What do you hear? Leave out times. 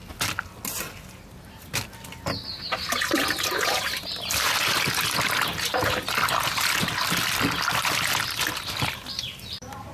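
Chickens clucking in the background, with scattered sharp taps of a cleaver on a wooden cutting board.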